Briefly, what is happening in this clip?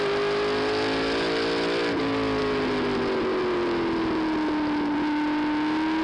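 Race car engine heard from a camera on board the car while it laps an oval.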